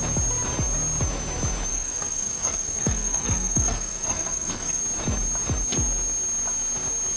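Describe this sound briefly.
High-speed dental handpiece spinning a ball diamond bur, a steady high-pitched whine with a hiss, as the bur cuts depth grooves into a model front tooth.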